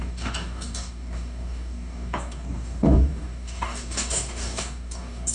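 Plates and cutlery clinking and clattering as dishes are handled, with a single dull thump about halfway through and a run of bright clinks in the second half.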